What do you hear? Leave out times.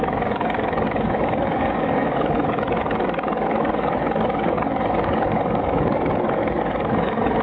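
Bell 412 helicopter's twin turbines and four-blade main rotor running steadily overhead: a loud, continuous rotor and turbine noise with no breaks.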